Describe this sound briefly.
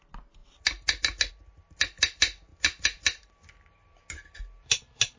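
Chef's knife cutting raw potato on a wooden cutting board.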